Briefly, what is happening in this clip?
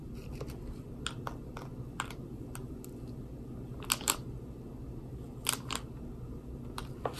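Small foil candy-kit packet being handled and torn open by hand.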